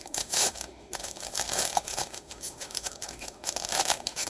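Foil wrapper of a 2018 Topps Chrome baseball card pack being torn open and crinkled by hand: an irregular run of crackles and rustles, loudest near the end.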